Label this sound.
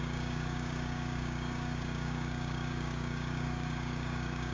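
gasoline engine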